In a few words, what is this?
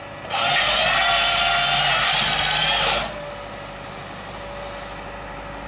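chainsaw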